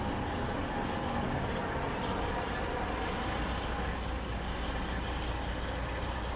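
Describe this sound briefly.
City street traffic, with cars and trucks passing in a steady low rumble.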